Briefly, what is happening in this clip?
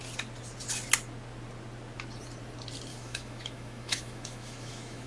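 Trading cards and a rigid plastic top loader being handled.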